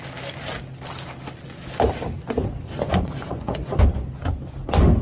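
Plastic Tupperware lid being fitted onto a container packed with bubble wrap and pressed shut: a few sharp plastic clacks and knocks with small ticks between, the loudest about four and a half seconds in.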